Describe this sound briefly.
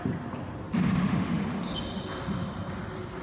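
Table tennis rally in a sports hall: the celluloid ball clicks sharply off the bats and table at uneven intervals, with brief squeaks of shoes on the wooden floor. A sudden loud sound.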